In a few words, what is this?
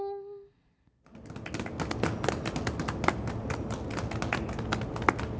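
applause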